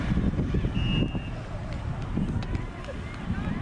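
Wind rumbling on the microphone over an outdoor soccer field, with faint voices of players and spectators calling in the distance. A brief high steady tone sounds about a second in.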